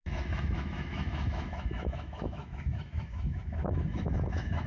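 Indian Railways WDG-3A Alco diesel locomotive chugging as it pulls a train away from a halt, its 16-cylinder ALCO 251 engine under load giving a steady deep rumble. A few louder thumps come through about one and a half and three and a half seconds in.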